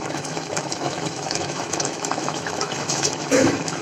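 Mutton gravy boiling in an open pressure cooker: steady bubbling with many small pops. There is one sharper, louder knock about three and a half seconds in.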